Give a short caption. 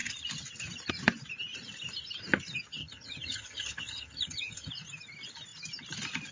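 A brood of quail chicks peeping, many short high cheeps overlapping without a break, with occasional sharp taps and knocks.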